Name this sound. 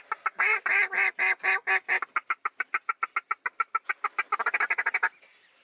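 duck call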